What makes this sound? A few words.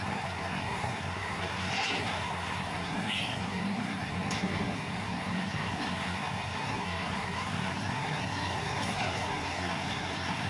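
excavator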